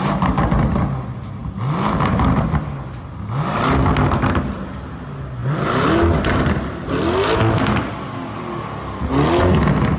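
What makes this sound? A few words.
car exhaust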